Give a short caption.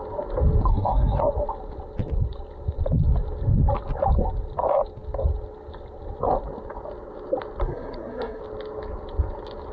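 Muffled underwater sound picked up by a camera submerged while snorkelling.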